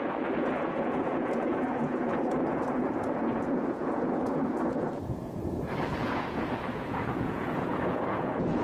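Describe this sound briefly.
Thunderstorm: a steady hiss of rain.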